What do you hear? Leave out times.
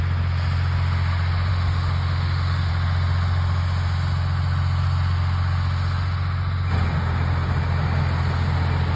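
Farm tractor engine running steadily as it pulls a John Deere 410 round baler: a constant low engine hum.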